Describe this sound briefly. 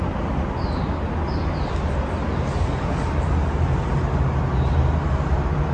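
Steady low background rumble, with a few faint, short high chirps scattered through it.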